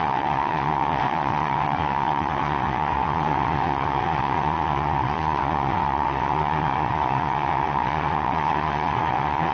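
Tram running at speed, heard from inside the passenger car: a loud, steady rumble and rush of wheels on rail with no breaks.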